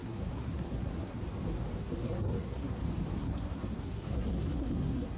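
Steady rain falling with low rolls of thunder, a louder rumble about two seconds in.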